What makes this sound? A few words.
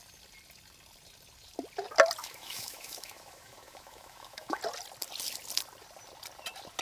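pouring water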